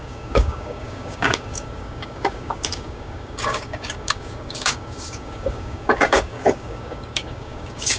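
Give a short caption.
Scattered clicks and taps of computer keyboard keys.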